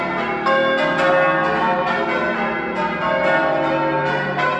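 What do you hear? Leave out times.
Chew Magna's ring of eight church bells, including two Bilbie bells newly back from restoration, being rung in changes: a steady, continuous stream of bell strikes, one after another.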